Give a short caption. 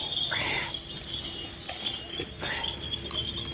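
A few light metallic clicks and clinks as pliers work a steel shackle on a dog's tie-out cable and chain. A steady high-pitched hum runs underneath.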